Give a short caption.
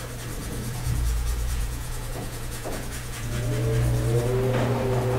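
Graphite pencil shading lightly on paper, a faint soft scratching.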